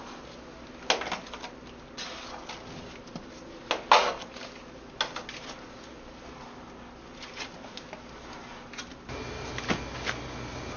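Kitchen clatter of pans and metal utensils during pastry-making: a few sharp knocks and clinks, the loudest about four seconds in. A low steady hum comes in near the end.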